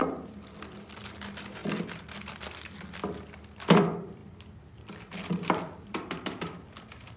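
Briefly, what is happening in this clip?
A series of sharp knocks and clatters as a ceramic plate and other things are set down and handled on a table.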